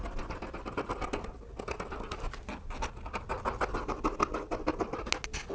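Dressmaker's scissors cutting through knit lining fabric: a continuous run of quick snips, each with a sharp click and a scratchy rasp.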